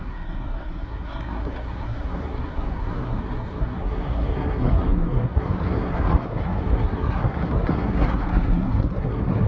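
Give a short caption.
Wind buffeting the microphone of a moving vehicle's camera, over a steady rumble of road and engine noise.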